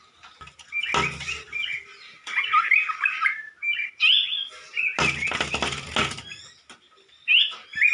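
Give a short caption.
Small birds chirping in quick, high twittering calls.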